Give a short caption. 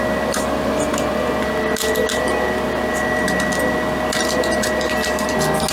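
Small model-kit parts being handled and test-fitted together while fitting a lens part, giving about seven scattered light clicks and taps over a faint steady hum.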